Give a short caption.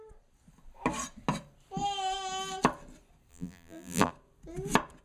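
Chef's knife slicing raw Jerusalem artichoke tubers on a wooden cutting board: about ten sharp, irregularly spaced cuts striking the board.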